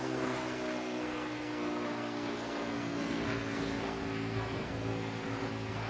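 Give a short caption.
A small airplane flying overhead.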